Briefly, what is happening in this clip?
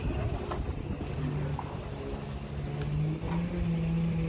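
An engine idling steadily.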